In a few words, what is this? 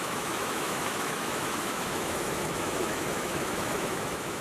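waterfall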